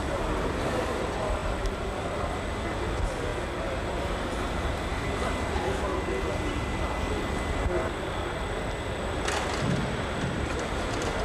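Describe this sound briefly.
Indistinct voices talking over a steady mechanical drone.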